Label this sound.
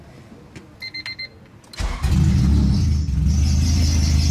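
car engine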